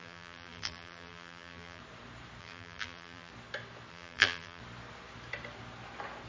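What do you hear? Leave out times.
Scattered sharp clicks and taps, about seven of them, from a hot glue gun and a CD being handled on a wooden tabletop.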